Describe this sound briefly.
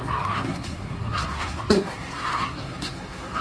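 Plastic bag crinkling as dry glass noodles are tipped into a steel bowl.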